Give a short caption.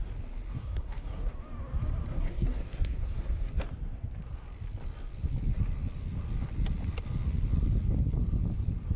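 Mountain bike rolling fast down a dirt forest trail: a rumble of tyres and wind buffeting on the microphone, with sharp clicks and rattles as the bike goes over roots and bumps.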